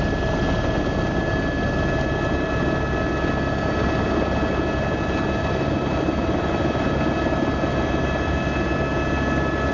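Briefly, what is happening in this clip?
Helicopter engine and rotor running steadily, heard inside the cabin.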